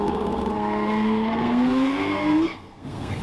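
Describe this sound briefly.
Burnout cars on a skid pad.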